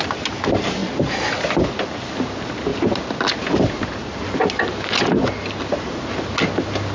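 Irregular metallic clicks and clinks of a steel-band oil filter wrench being fitted and shifted around the oil filter in the engine bay. The wrench is not seating on the filter, and the knocks are louder and closer together toward the middle.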